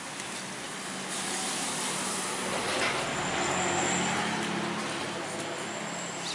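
A road vehicle's engine hum swelling and fading as it passes, over steady street noise, with a light knock near the end.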